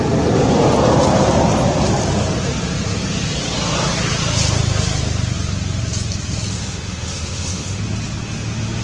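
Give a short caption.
Road traffic going past.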